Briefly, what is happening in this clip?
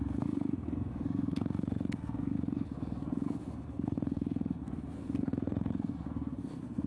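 Hero Xpulse 200's single-cylinder engine riding a dirt trail.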